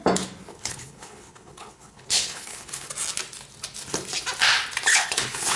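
Clear plastic shrink-wrap being torn and peeled off a cardboard product box, crinkling and crackling, denser from about two seconds in. A dull thump near the end.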